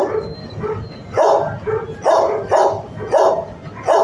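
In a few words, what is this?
dog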